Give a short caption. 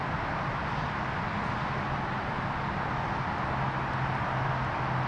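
A steady rushing background noise.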